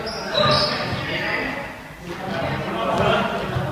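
Small juggling balls dropping and bouncing on a hard sports-hall floor, with people's voices.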